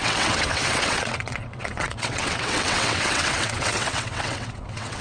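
Plastic packaging crinkling and rustling as a white poly mailer and clear plastic bags of clothing are handled. The crinkling runs on with two brief lulls.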